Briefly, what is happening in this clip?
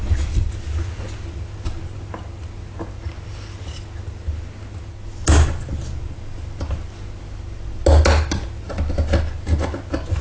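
Graphics card cooler being fitted back onto the card by hand: several sharp knocks.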